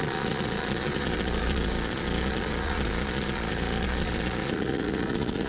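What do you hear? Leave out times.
Small 50cc two-stroke dirt bike engine running at a steady speed.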